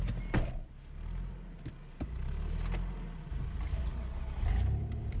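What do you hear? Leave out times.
Off-road 4x4's engine running at low revs.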